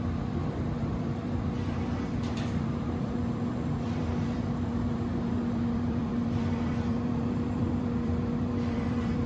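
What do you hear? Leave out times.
Anderson Selexx 510 CNC router running with its vacuum pumps and dust collection on: a steady machine hum and air rush with a constant low drone.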